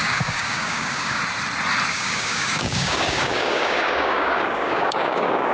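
A large firecracker burning with a steady hiss, then going off with one sharp bang about two and a half seconds in, followed by a slowly fading rush of noise with a few small cracks.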